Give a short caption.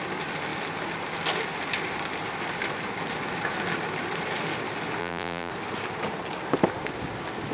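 A bunch of road-race cyclists passing close by: a swelling hiss of many tyres on a coarse road surface.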